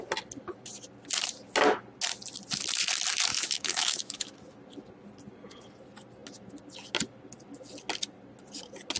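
Foil wrapper of a hockey card pack crinkling as it is torn open, loudest in a long crinkling tear about three seconds in. After that, quieter rustling and soft clicks as the cards are slid out and fanned through by hand.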